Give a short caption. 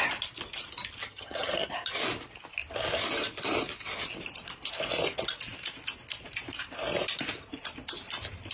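Two people eating: loud slurps of noodles and sips of thick corn soup from glass cups, with chewing and small clinks of spoon and chopsticks against glass and bowls.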